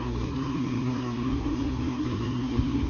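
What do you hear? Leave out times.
Steady machine hum.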